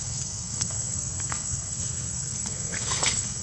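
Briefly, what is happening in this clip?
Insects droning in a steady high-pitched chorus over a steady low rumble, with a few short clicks scattered through.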